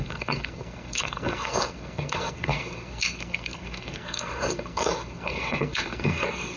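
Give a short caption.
Close-miked chewing and wet mouth sounds of a person eating baked chicken, with many sharp smacks and clicks at irregular intervals.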